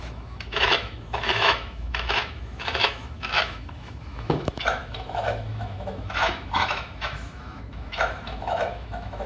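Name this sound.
robotic toy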